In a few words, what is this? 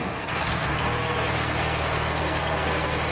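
diesel engine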